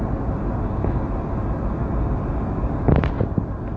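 Steady low background noise of a jet cockpit, with one sharp knock about two and a half seconds in as the handheld phone is turned around.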